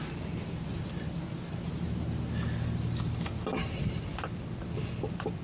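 Several faint clicks and soft knocks in the second half, the strongest about two-thirds of the way through, as a greased brake caliper slide pin and its bracket are handled on a rag, over a low steady hum.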